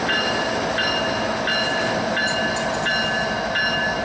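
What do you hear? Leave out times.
Kansas City Southern freight train rolling steadily, with several steady high-pitched ringing tones held over the running noise.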